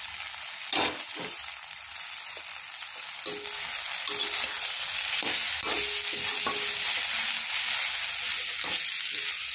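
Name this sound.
frying food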